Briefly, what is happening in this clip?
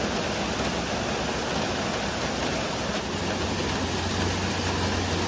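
Heavy rain falling.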